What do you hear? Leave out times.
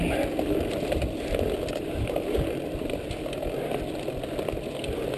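Mountain bike riding along a dirt track: steady rolling noise of tyres and rattling drivetrain, with a few sharp clicks.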